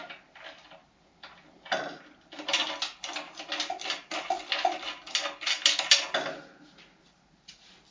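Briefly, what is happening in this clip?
Small steel hardware (5/16-inch bolts, washers and nylon lock nuts) clinking and rattling against the metal chute mount and mower deck as it is fitted by hand.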